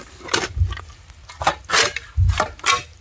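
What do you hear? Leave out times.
Metal shovel digging into garden soil.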